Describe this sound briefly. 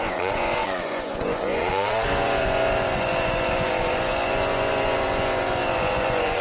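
Two-stroke gasoline chainsaw ripping lengthwise along a thick mahogany board under steady load.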